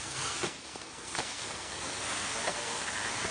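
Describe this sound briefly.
Fireworks going off: a string of sharp bangs and crackles.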